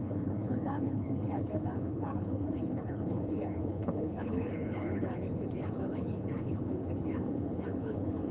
koeln-bonn airport, shuttle
recorded july 18, 2008.
Cologne Bonn Airport, Cologne, Germany